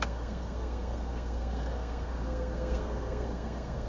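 Steady low rumble of an Amtrak passenger train rolling slowly, heard from inside the passenger car, with one sharp click about a quarter of a second in.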